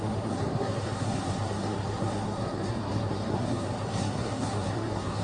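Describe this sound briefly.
Steady hum and rush of pizzeria kitchen machinery running, with a low hum underneath.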